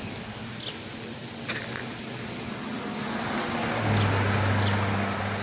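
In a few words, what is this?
car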